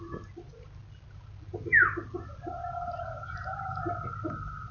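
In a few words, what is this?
hot wax spattering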